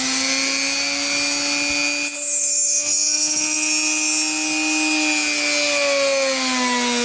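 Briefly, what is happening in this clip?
Dremel rotary tool in a drill-press jig, drilling into plywood.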